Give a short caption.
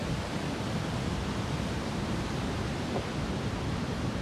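Rushing water of a large waterfall heard close to its brink: loud and steady.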